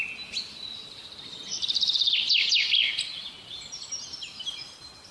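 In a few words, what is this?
bird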